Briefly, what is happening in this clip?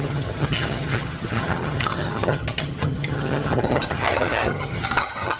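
Kitchen tap running into the sink while hands are washed under it after handling raw chicken, with scattered light knocks.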